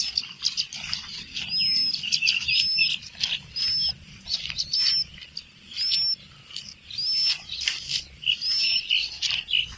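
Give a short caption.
Wild birds chirping.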